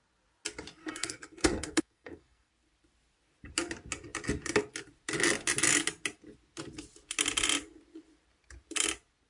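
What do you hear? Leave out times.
Hands handling a ball-jointed doll and its packaging: irregular bursts of clicks, taps and rustles with short pauses between them.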